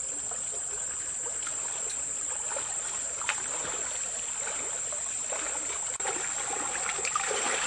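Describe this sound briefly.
Shallow stream running over its bed.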